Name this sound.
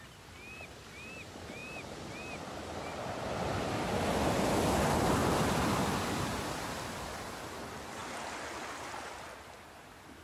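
ocean waves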